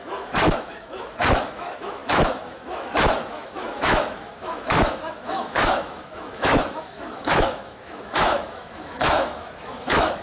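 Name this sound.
chest-beating crowd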